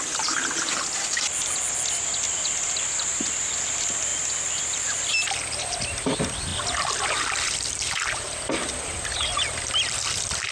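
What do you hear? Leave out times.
Water splashing and dripping as a fishing net is hauled and a wooden boat is paddled on a river, with occasional bird calls over a steady high hiss.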